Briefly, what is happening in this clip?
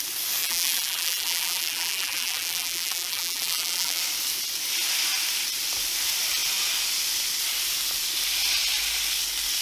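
Ground beef smash-burger patties sizzling steadily on the hot steel cooktop of a Blackstone 28-inch propane griddle as they are pressed flat with a metal spatula.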